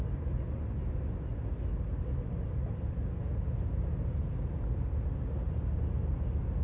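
Steady low engine rumble with a faint even hum above it.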